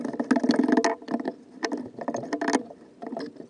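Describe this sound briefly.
Workshop handling noise from gluing up thin wood laminations and clamping them onto a bending form: a busy run of knocks, clicks and scrapes.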